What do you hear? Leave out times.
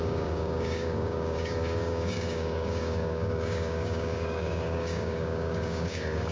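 Backpack brush cutter engine running steadily at working speed.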